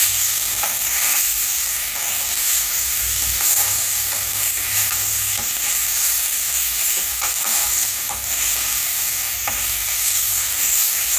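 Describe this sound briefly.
Chicken, potato and onion sizzling in a hot kadhai with no oil, while a metal spoon stirs them, scraping and clicking against the pan. A steady hiss runs under frequent short clicks of the spoon.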